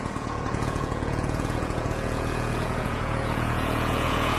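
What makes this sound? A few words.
snowmobile engine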